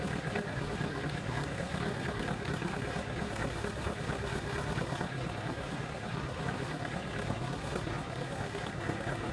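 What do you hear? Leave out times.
John Deere 450 crawler loader backhoe engine on a cold start near 20 °F without ether.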